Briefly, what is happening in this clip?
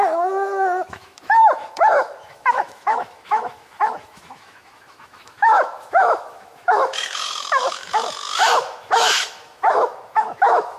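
Coonhounds tree-barking at a treed raccoon.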